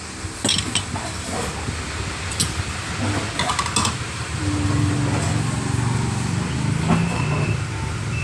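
A few sharp clicks and clinks of hands and dishes at a meal, over a low steady mechanical hum that grows louder about halfway through.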